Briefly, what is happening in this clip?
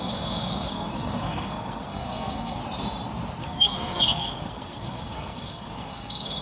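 Small songbirds singing faintly.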